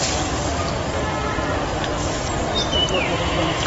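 Steady low outdoor rumble as a cast net is handled in shallow pond water, with a brief soft splash of water about two seconds in and a faint falling chirp about three seconds in.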